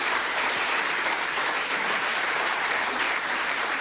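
Theatre audience applauding steadily, a dense even patter of many hands clapping.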